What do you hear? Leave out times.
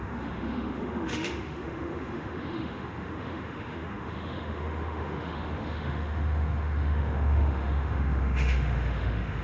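Outdoor ambience.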